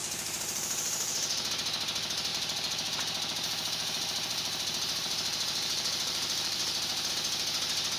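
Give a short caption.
Band sawmill running and cutting jackfruit logs: a loud, steady machine noise with a strong high hiss over a low hum.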